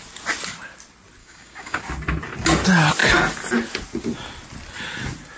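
Car bonnet being opened: a few light clicks and knocks, the sharpest a single click about two seconds in.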